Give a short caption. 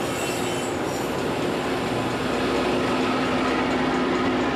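Loram rail grinder train passing close by, its rotating grinding stones grinding the rail in a loud, steady, harsh noise mixed with the rumble of the cars rolling over the track.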